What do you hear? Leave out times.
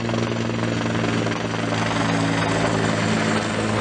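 Firefighting helicopter flying in and coming directly overhead, its rotor beat loud and steady.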